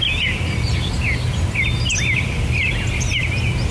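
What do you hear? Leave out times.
Outdoor nature ambience: small birds chirping in quick, repeated short calls throughout, over a steady low rumble.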